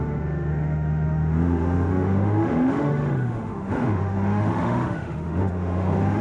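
First-generation Dodge Cummins 5.9-litre inline-six turbo diesel pulling hard under acceleration, heard from inside the cab. The engine note holds steady for about two seconds, then climbs in pitch, dropping back around the middle and again near five seconds in as it shifts up through the gears. It runs on a newly fitted AirDog fuel pump, which the owner says makes it run a lot better.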